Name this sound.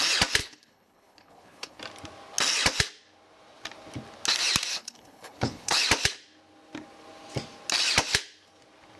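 brad nailer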